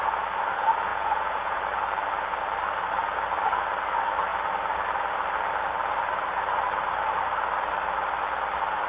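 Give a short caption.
Security-camera audio at night: a steady whirring hum from an outdoor AC unit that drowns most other sound, with a few faint, short sounds rising above it now and then.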